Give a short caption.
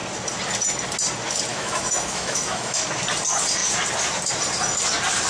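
A young dog whimpering faintly, with scattered light clicks and taps from its claws on the tile floor and from the swinging dog-door flap.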